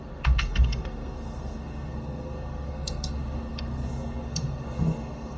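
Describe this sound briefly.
Computer keyboard and mouse clicking.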